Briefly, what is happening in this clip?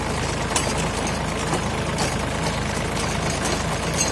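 John Deere 3028EN compact tractor's three-cylinder diesel engine running steadily under load while driving a rotary tiller through soil.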